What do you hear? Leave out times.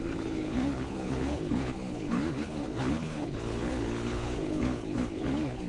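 Yamaha YFZ450R's single-cylinder four-stroke engine being ridden hard on and off the throttle, its pitch rising and falling again and again; the engine is new and being broken in.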